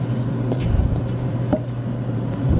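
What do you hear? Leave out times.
Floured hands gathering and pressing soft bread dough in a stainless steel mixing bowl: squishing and rubbing against the metal, with a few light clicks and knocks. A steady low hum runs underneath.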